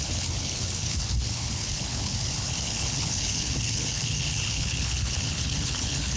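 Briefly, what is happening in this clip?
Steady hissing outdoor background noise over a low rumble.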